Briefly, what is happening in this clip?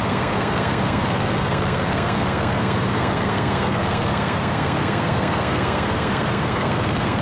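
Loud wind noise rushing over the camera microphone at riding speed, with a motorcycle engine running at a steady pace underneath.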